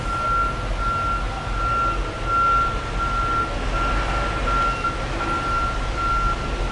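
A backup alarm beeping steadily, about once every three-quarters of a second, over the low rumble of a tractor-trailer reversing slowly.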